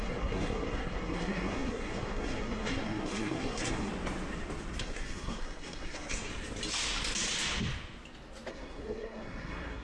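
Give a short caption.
A scooter rolling over rough paving: a rumble of wheels and frame vibration.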